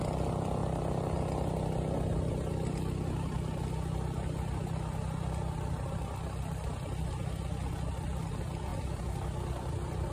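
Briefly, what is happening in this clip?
Go-kart engine running under throttle while riding on a gravel road.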